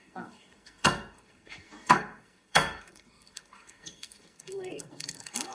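Three sharp clacks of a plastic Easter egg knocked against a ceramic plate, as if cracking a real egg, about a second apart. A child's voice follows near the end.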